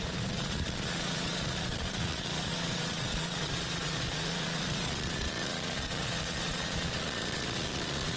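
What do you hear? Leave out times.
Mini bike's 14 hp Briggs & Stratton V-twin engine running hard and steady during a burnout, with the rear tire spinning on concrete and a loud tire-scrub hiss over the engine.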